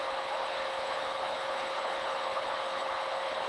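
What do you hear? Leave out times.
Steady drone of a single-engine light airplane's engine and propeller in flight, heard in the cockpit: an even hiss with a constant hum, unchanging throughout.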